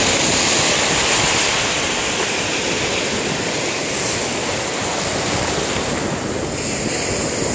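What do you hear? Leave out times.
Ocean surf: waves breaking and washing in over the shallows, a steady loud rush of white water.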